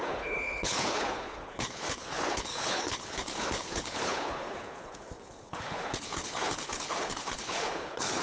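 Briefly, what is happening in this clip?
Handgun fire on a practical shooting course: quick strings of loud shots, often in close pairs, each ringing with echo.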